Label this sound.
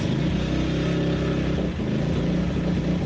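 motorcycle engine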